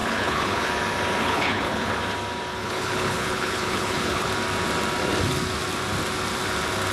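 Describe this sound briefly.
Numatic Henry Hound HHR 200 canister vacuum running steadily with its Turbo Electric power head, the motor's steady whine and suction rush continuing as the powered brush sweeps up clumps of debris from a rug.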